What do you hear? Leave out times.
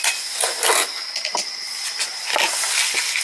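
Hand tools and small metal parts clicking, tapping and clinking in a long string of short knocks.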